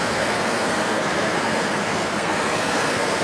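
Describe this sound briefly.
A steady, even rushing noise with no distinct sounds standing out of it.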